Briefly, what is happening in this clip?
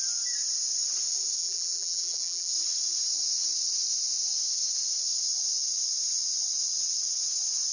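Steady, high-pitched drone of an insect chorus, unbroken throughout.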